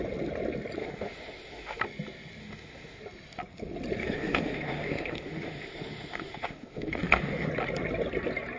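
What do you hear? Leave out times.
Scuba diver's regulator breathing underwater.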